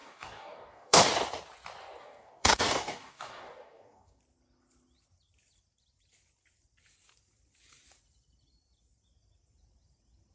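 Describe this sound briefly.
Five pistol shots from a Smith & Wesson M&P Shield.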